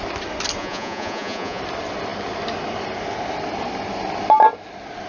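Steady outdoor background noise, then a short, sharp knock with a brief ring near the end.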